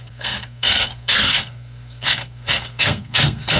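A screw being turned into a wooden wall stud to mount a curtain hook: a series of short rasping scrapes that come faster and stronger in the last second or so.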